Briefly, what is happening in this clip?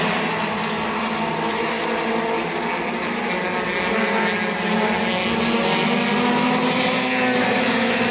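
A pack of mini stock race cars' four-cylinder engines running at speed around the oval, several engines overlapping.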